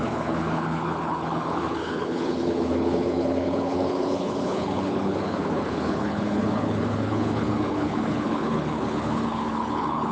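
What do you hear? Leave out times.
Large coach buses' diesel engines pulling up a steep hill one after another, the engine note rising and falling as they climb past.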